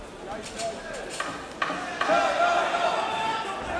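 Gloved punches landing in a kickboxing exchange: several sharp smacks in the first two seconds, then raised voices shouting over the arena noise from a little past the middle.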